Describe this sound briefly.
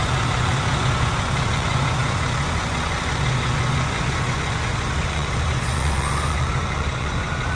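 A large vehicle's engine runs with a steady low rumble.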